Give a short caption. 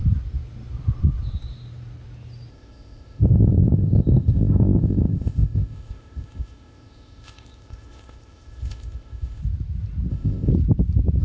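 Outdoor ambience.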